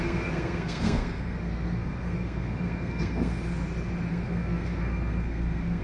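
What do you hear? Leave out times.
Toronto subway train (TTC Toronto Rocket) heard from inside the car, a steady low hum and rumble.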